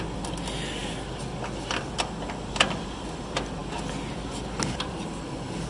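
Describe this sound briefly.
Irregular sharp metal clicks and taps of a wrench working the small 3/8 nuts on a combine console's mounting bracket.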